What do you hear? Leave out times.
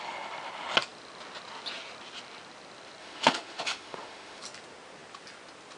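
Foam-board model airplane parts being handled.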